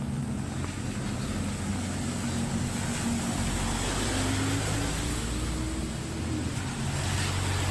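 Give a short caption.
A car driving past on a wet road.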